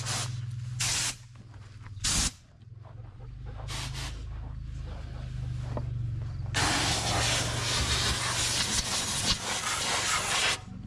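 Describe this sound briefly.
Compressed-air blowgun blowing out a mouse nest: a series of short blasts of air.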